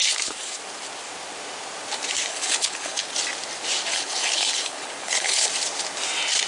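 Paper banknotes being handled and flicked through as a stack of cash is counted by hand: a series of short, crisp rustles at irregular intervals.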